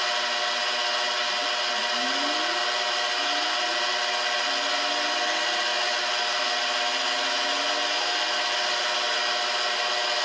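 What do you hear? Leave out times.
Mini milling machine running with a small end mill in the spindle.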